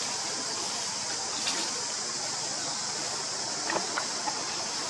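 Steady hiss of outdoor forest ambience, with a couple of faint clicks about four seconds in.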